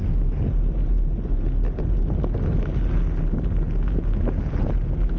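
Steady wind buffeting the microphone of a camera mounted on a moving blokart, over the low rumble of its tyres rolling on asphalt, with scattered small ticks and rattles.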